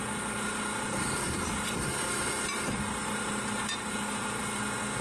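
Steady hum of a sheet-metal punch press, with a few light metallic clicks and knocks as a steel plate is slid and positioned on its table, the sharpest about two and a half and three and a half seconds in.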